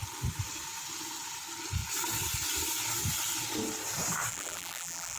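Spice masala sizzling in a metal pot while it is stirred with a spatula, with a few soft knocks of the spatula against the pot; the hiss grows brighter about one and a half seconds in.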